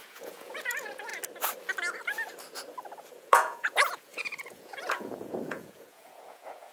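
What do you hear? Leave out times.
Fire burning in a metal drum, with sharp irregular pops and crackles.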